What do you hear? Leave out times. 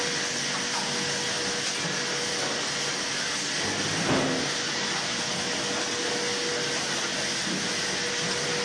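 Loud, steady noise of a lumber mill's board-handling machinery running, with a thin steady hum and a few sharp knocks of boards being moved on the stacker attachment.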